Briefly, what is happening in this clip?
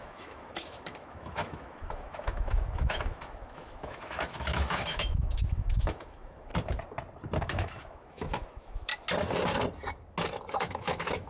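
Camp kitchen gear being handled: many sharp clinks and knocks of glass jars and wooden boxes, with stretches of denser rattling.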